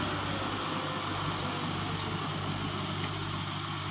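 Massey Ferguson 385 tractor's diesel engine running steadily as it hauls a sand-loaded trolley slowly forward.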